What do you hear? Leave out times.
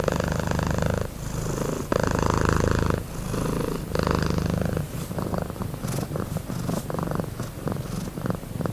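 Domestic cat purring steadily and quietly, the purr swelling and easing with each breath in and out.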